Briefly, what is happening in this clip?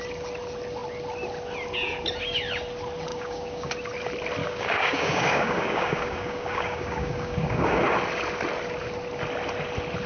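African elephant splashing in a waterhole as it wades and rolls: several bursts of sloshing water.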